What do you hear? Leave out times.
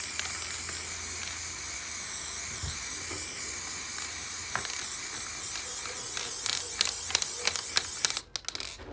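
Aerosol spray-paint can hissing in long, steady sprays.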